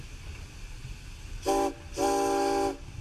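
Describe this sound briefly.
Steam locomotive whistle blown again and again, about fifteen short and long blasts of a several-note chord, some bending in pitch as they start or stop. Heard from inside the cab, over the steady hiss and low rumble of the running locomotive.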